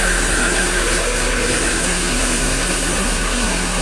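Diesel engine of a Mercedes-Benz coach running steadily at low revs as the coach pulls away.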